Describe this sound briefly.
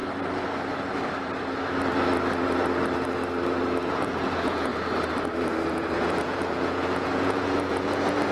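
BMW motorcycle engine running under way, with wind noise over the microphone.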